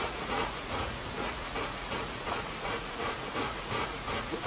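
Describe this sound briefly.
A litter of two-week-old Bernese Mountain Dog puppies nursing from their mother.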